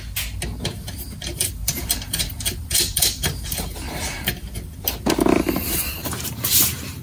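Small metal clicks and taps of steel washers and lock washers being fitted by hand onto a golf cart solenoid's terminal posts, with a sharper click about two and a half seconds in.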